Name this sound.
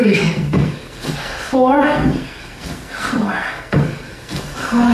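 human voice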